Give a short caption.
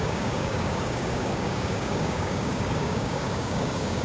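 Waterfall and river rapids over rock ledges, a steady rushing of water.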